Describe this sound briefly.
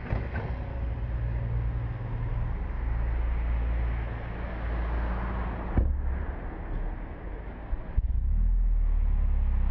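Audi TT-S turbocharged four-cylinder exhaust rumbling as the car rolls slowly, heard from outside the car.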